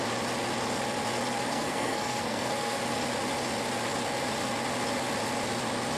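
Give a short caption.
Metal lathe running steadily while a cutoff tool parts off a small turned metal pin, a constant machine hum with a steady whine.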